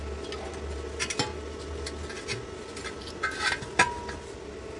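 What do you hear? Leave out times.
Stick welding electrode arcing on steel in short crackling, sputtering bursts over a steady low hum.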